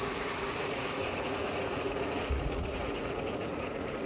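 Hot water poured in a steady stream from an electric kettle into a stainless steel stockpot: a continuous splashing hiss that eases slightly toward the end.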